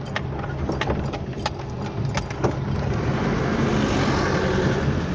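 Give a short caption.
Steady low engine hum and scattered rattles and knocks heard from inside a moving vehicle.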